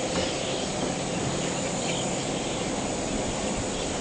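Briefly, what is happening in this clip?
Wetland ambience: a steady high insect hum, with many short, faint bird chirps scattered through it over a low, even background noise.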